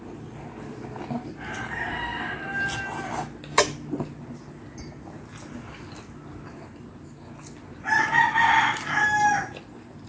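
Rooster crowing twice, each crow lasting about two seconds, the second louder. A sharp click comes just after the first crow.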